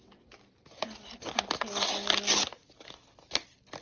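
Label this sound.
plastic bag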